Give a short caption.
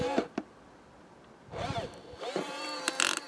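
Electric motor and gearbox of a Dickie Snow King RC snow groomer whining as it drives on its tracks and pushes snow with its blade, the pitch rising and falling with the throttle. The motor stops and starts several times, and there are a few brief, louder hissing bursts.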